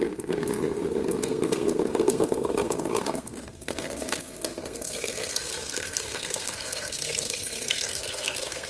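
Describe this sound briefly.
Green coolant pouring in a thin stream from the engine's coolant drain screw into a drain pan.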